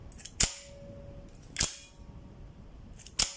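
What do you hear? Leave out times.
Out-the-front automatic knife firing its blade and snapping it back.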